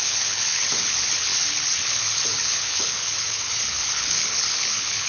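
Shredded cabbage sizzling in a nonstick frying pan while being stirred with a wooden spatula: a steady hiss with a few soft scrapes.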